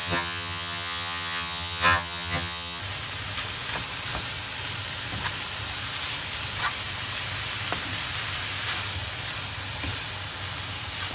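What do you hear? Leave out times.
Minced pork, bean sprouts and carrot sizzling steadily in a hot oiled pan while being stir-fried, with a metal spoon scraping and clicking against the pan now and then, in a few quick clusters.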